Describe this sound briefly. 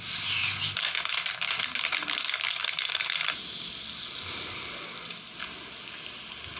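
Massage sounds: a bamboo stick and hands rubbing over oiled skin and a towel on the massage table.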